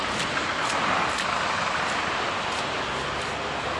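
Steady city traffic noise, with a few faint clicks of footsteps on wet, muddy ground.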